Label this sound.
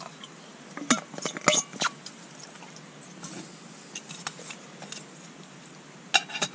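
cooking pot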